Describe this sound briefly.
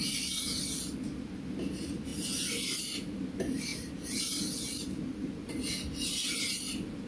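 Steel knife edge stroked across an Imanishi Bester #1000 water stone.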